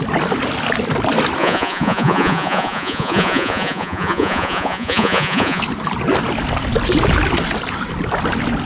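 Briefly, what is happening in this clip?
Kayak paddle strokes splashing in the river.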